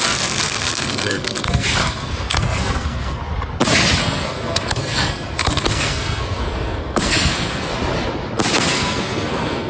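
Fireworks display: aerial shells bursting one after another, a sharp bang about every second, with a quick run of crackling bangs near the end.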